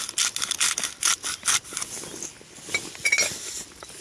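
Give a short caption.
A spoon mixing a soft mash with cream in a clay bowl.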